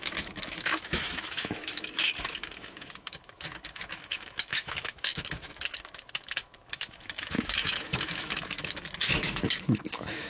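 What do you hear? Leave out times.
Hard plastic parts of a Transformers Devastator action figure clicking and clattering as they are handled and fitted together.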